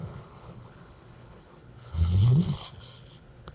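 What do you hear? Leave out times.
Large dog snoring through its open mouth in deep sleep.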